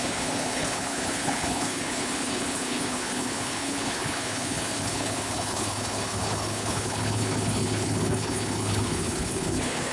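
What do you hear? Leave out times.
The small engine of a front-mounted RAMMY ATV mower running steadily along with the ATV while mowing long grass and weeds. The engine note shifts abruptly a few times.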